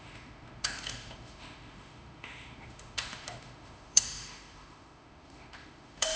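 Sharp metallic pings and clicks from a long-handled wrench and socket tightening the cylinder head bolts of a VW 1.8 TSI engine. There are about six, each ringing briefly, and the loudest comes about halfway through.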